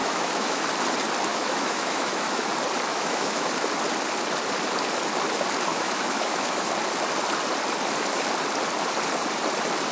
Bealtaine workshops with older people exploring the soundscape and landscape of the River Tolka as it flows through Griffith Park in Drumcondra, Dublin. Recordings were made through a series of walks along the river. The group reflected on these sounds through drawing and painting workshops in Drumcondra library beside the park